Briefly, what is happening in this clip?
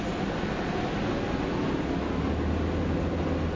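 Interior ride sound of a New Flyer XN40 Xcelsior CNG bus under way: its Cummins ISL-G inline-six natural-gas engine and ZF Ecolife transmission hum steadily.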